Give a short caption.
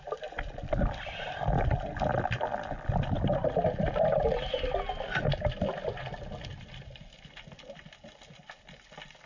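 Water sounds heard through an underwater camera housing during a freedive: irregular bubbling and rushing water movement.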